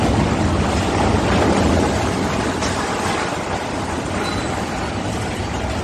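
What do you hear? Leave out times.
Loud, dense rumbling din from a collapsing steel container gantry crane, mixed with wind buffeting the microphone.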